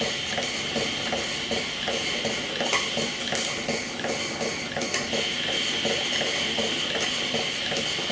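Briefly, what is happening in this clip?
Model steam beam engine running smoothly on steam: a steady hiss of steam with a fine, fast ticking of its moving parts.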